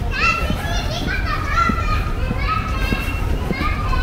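Children playing out of view, their high-pitched shouts and calls coming in many short, rising bursts one after another.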